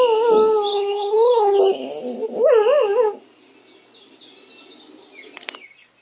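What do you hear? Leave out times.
Small white dog howling.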